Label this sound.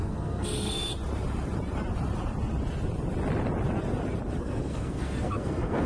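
motorcycle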